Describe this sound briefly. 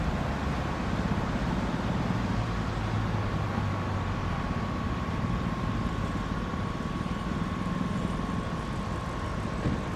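Steady noise of car traffic on a busy multi-lane city avenue. A faint, thin, steady high tone runs through it.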